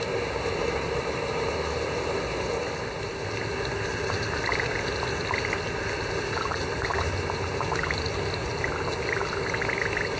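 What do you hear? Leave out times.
Leather soaking in a metal pan of water, fizzing and bubbling as air escapes from it.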